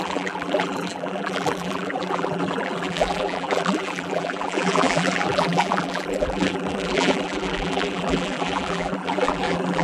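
Shallow seawater lapping and sloshing around rocks, with scattered small splashes and clicks as a small hooked sea bass is drawn in at the surface.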